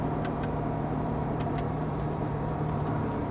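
Porsche Panamera heard from inside the cabin while cruising: a steady engine drone with road and tyre noise, the engine note dropping away shortly before the end.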